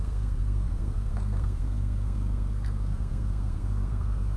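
Steady low background rumble with no speech, and a couple of faint clicks about a second and a half and three seconds in.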